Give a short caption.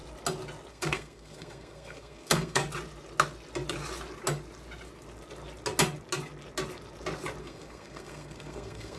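Metal ladle stirring chicken pieces in a stainless steel pot, scraping and knocking against the pot at irregular intervals, over a steady sizzle of the chicken cooking in oil.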